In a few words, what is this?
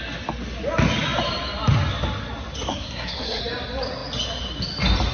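basketball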